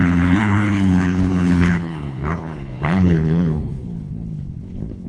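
Motocross dirt bike engine revving under hard throttle, its pitch rising and falling as the rider accelerates and backs off. It is loudest for the first two seconds, with a second burst of throttle about three seconds in, then eases off.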